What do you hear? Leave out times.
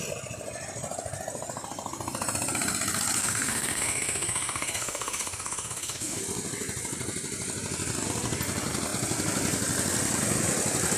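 Go-kart engines running as karts drive past on the track.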